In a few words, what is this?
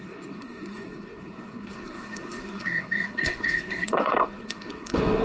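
heat gun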